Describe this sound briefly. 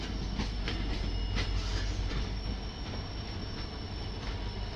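Trains running side by side at close range.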